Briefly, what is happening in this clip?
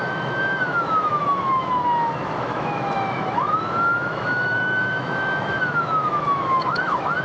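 Emergency vehicle siren heard from inside the responding vehicle's cab over road noise.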